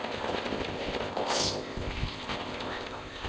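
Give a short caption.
Mountain bike riding a loose dirt trail: wind buffeting the microphone, tyre noise on the gravelly surface, and scattered knocks and rattles from the bike over bumps.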